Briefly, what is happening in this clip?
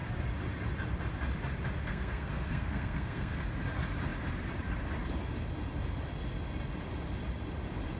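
Freight train cars, mostly covered hoppers, rolling steadily past: a continuous low rumble of steel wheels on rail.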